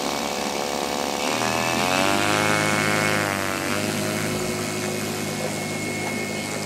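Engine of a radio-controlled model Cessna running on the ground, revving up about one and a half seconds in, holding, then dropping back about four seconds in and running on steadily.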